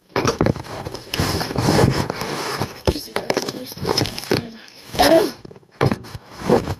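Phone handled and shifted about close to its microphone: rubbing, rustling and a string of knocks and clicks, with a few short vocal sounds in between.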